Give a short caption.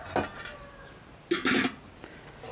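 A heavy kitchen knife knocking on a wooden chopping board as beef short ribs are trimmed, and the meat and a metal cooking pot and lid being handled.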